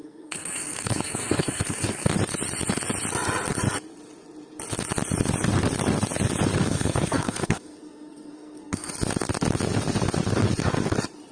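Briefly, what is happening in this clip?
Stick (SMAW) welding arc crackling on a thin steel pipe joint.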